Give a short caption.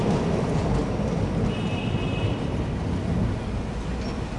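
A 1928 Milan-built Peter Witt streetcar running along the rails as it pulls in and stops.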